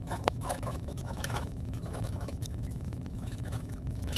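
A knife scraping and clicking against a butter clam's shell as the meat is cut free from its attachment points: faint scratching with scattered small clicks, one sharper click about half a second in.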